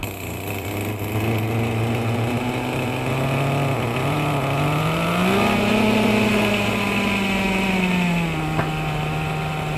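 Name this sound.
nitro engine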